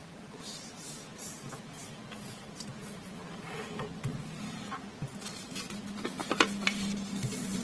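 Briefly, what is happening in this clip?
Sheet of origami paper being handled, unfolded and creased by hand on a wooden tabletop: soft rustling and light crinkling.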